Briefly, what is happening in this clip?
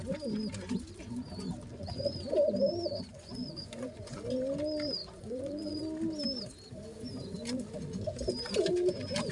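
Pigeon squabs squeaking thinly and repeatedly as they beg and take food from the adult's beak, over low rising-and-falling coo-like calls. Scattered clicks and rustles run through it.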